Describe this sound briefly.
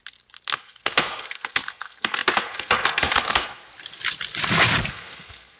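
A tree falling.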